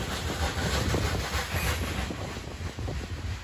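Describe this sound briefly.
Loaded coal hopper cars of a freight train rolling past, a steady low rumble with wheels clicking on the rails now and then.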